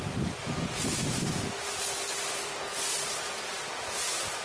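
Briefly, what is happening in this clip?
Wind outdoors: an uneven low rumble of wind on the microphone.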